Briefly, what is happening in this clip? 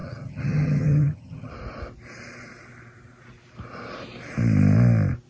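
German Shepherd puppy groaning with contentment while being petted: three low, drawn-out groans, with soft breathing between them.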